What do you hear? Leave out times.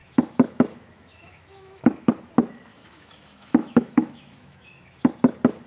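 A drum beaten in a steady repeated rhythm.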